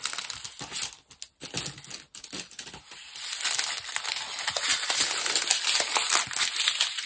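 Small plastic bags of diamond painting drills crinkling as they are handled, in scattered crackles at first and a steadier rustle from about halfway.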